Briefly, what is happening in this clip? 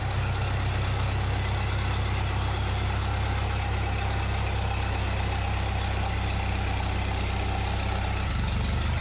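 Ford AA doodlebug's four-cylinder engine running steadily at low speed.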